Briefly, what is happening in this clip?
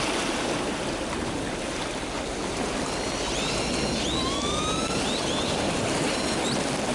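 Sea surf washing onto the beach.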